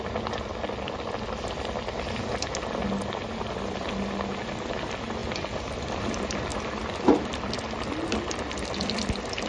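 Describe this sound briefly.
Flour-coated chicken strips deep-frying in hot oil in a wok.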